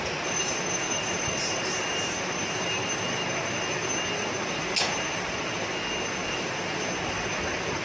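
Steady machine-like background noise, a constant rushing hiss with a faint high whine held on two steady pitches, and one sharp click about five seconds in.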